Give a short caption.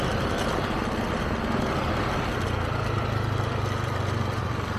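Motor scooter engine running with road and wind noise, heard from the rider's seat.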